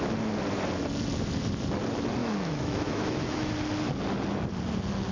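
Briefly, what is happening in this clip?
Brushless motors and propellers of an Armattan Tilt FPV quadcopter in flight, heard from its onboard camera: a loud buzzing whine over rushing air. The pitch dips and swells with the throttle several times.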